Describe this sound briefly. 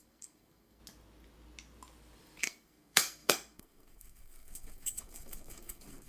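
A knife and fork cutting a roast pork shoulder rack on a hard serving board: a few sharp clicks.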